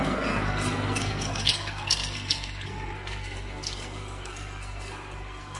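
New Holland TD80D tractor's diesel engine running steadily as it pulls a tillage implement through the soil, fading as the tractor moves away. A few light clicks and rattles come about one and a half to two and a half seconds in.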